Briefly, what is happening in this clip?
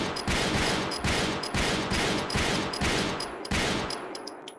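Automatic gunfire.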